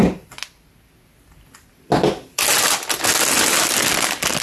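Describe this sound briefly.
A few short knocks.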